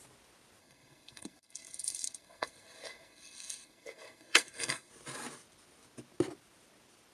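Tabletop handling sounds: a metal tray of plastic beads being set out, with scraping, small rattles and several sharp clicks, the sharpest about four and six seconds in.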